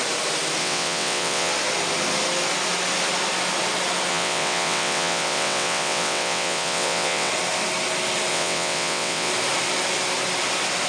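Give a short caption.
Wind tunnel fan blowing air to test a homemade wind turbine: a loud, steady rush of air that does not change.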